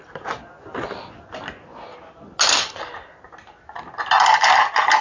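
Plastic parts of a 4-in-1 manual juicer and grater being taken out of a cardboard box and handled: scattered light clicks and rustles, a loud sharp burst about two and a half seconds in, and a run of plastic clattering near the end.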